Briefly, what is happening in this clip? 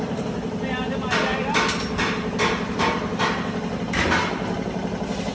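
Workshop machinery noise: a steady motor hum with irregular metal knocks and clicks over it.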